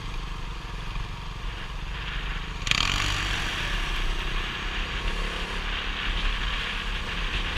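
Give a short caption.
Motorcycle engine running on the move, its pitch rising and falling as the revs change, with a steady rush of wind on the bike-mounted camera's microphone.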